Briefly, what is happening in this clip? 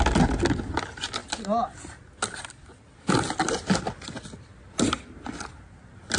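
Rubber boots stamping on the shards of a broken plant pot, cracking and crunching them: a handful of sharp cracks.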